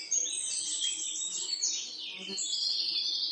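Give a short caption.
Songbirds chirping and trilling in a busy, continuous chorus of high, quick notes.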